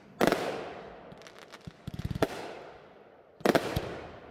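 Aerial fireworks going off: two loud bangs about three seconds apart, each with a long fading echo, and a quick run of crackling pops between them.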